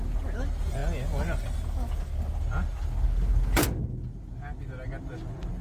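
The 1948 Ford truck's engine running, heard from inside the cab as a steady low rumble, with one sharp loud clunk about four seconds in.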